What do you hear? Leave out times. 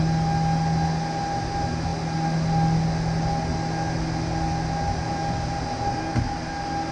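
Dell PowerEdge R710 server running with its cover off.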